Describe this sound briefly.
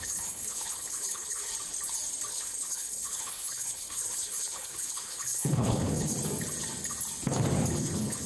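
Drum circle: many shakers and hands on the drumheads making a steady, rain-like hiss.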